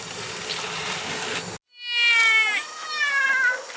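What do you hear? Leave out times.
A domestic cat meowing again and again in short calls that drop in pitch, coming in several runs, with light clicks and knocks between them.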